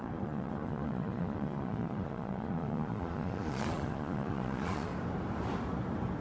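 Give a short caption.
Steady low road and engine noise inside a moving car.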